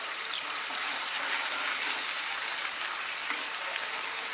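Hot mustard oil sizzling steadily in a frying pan as freshly added wet ginger-aniseed paste fries with prawns and whole spices.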